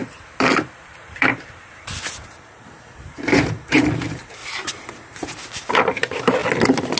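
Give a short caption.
Crushed turquoise grit being handled and sifted.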